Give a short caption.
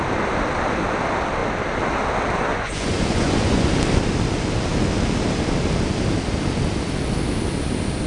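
Raptor RC model plane heard from a camera riding on board in flight: motor and propeller noise with wind rushing over the microphone, and a thin high whine that slowly rises and falls.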